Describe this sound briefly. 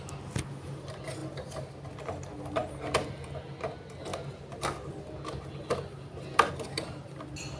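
Irregular small clicks and taps of plastic wire connectors being handled and pressed back into their sockets on an air conditioner indoor unit's control board, reseated to rule out a loose connection behind a swing louvre motor that will not move. A faint steady low hum runs underneath.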